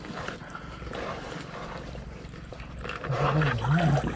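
A man's wordless vocal sound, a drawn-out wavering 'ooh' that rises and falls in pitch twice for about a second, about three seconds in, over a low steady background rush.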